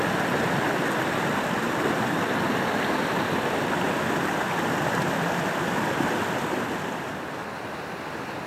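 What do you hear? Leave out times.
Small mountain torrent rushing over boulders through a cascade of white water, a steady rush.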